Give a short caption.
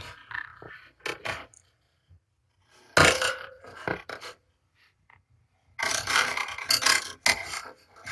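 Kittens scratching and scrabbling with their claws, a series of rasping scrapes and clicks.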